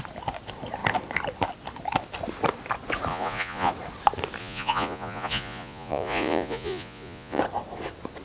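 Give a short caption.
Close-miked biting and chewing of Okdongja milk caramel ice cream bars: repeated crisp crunches as the hard coating breaks, mixed with chewing of the milk ice cream inside, going on without a break.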